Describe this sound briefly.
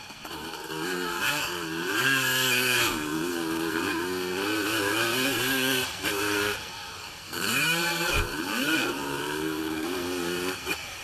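A 450-class racing ATV engine heard from on board, revving up and dropping back again and again as the quad accelerates, shifts and slows for turns.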